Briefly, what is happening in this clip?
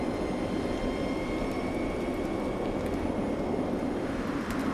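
Audi A6 e-tron concept electric car driving on a road: a steady rush of tyre and road noise with a faint, high electric whine above it.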